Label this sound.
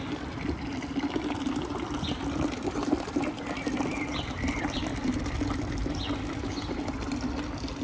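fountain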